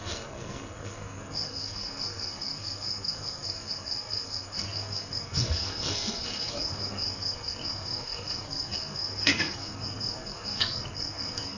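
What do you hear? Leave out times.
A cricket trilling in long runs of rapid pulses, broken by short pauses.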